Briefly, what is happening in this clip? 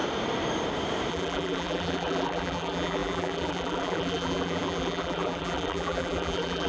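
Kawasaki R211A subway train pulling out and running through the station.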